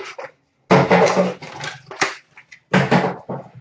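Rustling and crinkling from hands handling packaging and cards: one burst about a second in, lasting about a second, and a shorter one about three seconds in.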